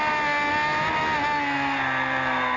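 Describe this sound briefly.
Superbike engine held at high revs at speed, with wind rush.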